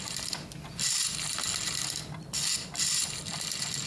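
Rotary telephone dial being turned and spinning back several times: short runs of ratcheting clicks as numbers are dialled.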